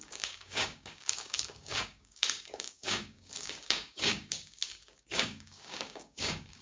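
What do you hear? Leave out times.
Hands squishing, poking and stretching thick brown slime packed with small white foam beads: a run of irregular wet clicks and pops.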